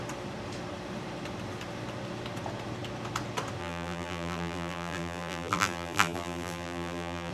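Typing on a computer keyboard: scattered key clicks as a web search is entered, with a few louder clicks about five and a half seconds in. A steady low hum runs underneath.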